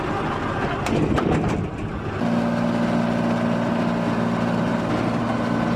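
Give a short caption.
Fox Max II forage harvester's diesel engine running steadily, its pitch and tone changing abruptly several times.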